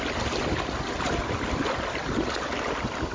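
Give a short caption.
Wind buffeting the microphone over choppy water, with a small jet ski's engine running steadily at a distance.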